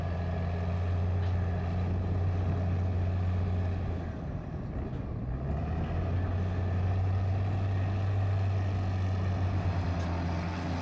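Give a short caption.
Caterpillar 816 soil compactor's diesel engine running steadily as the machine pushes and drives over dirt.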